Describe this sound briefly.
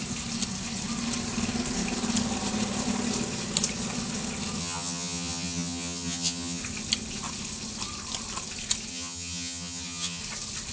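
Eating noises of a man chewing food and pulling grilled fish apart by hand: scattered sharp clicks and smacks over a steady faint hiss.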